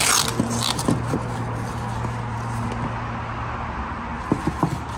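Hand tools being handled in a toolbox: a brief rustling scrape, then a sharp click and a few light knocks near the end, over a steady low hum.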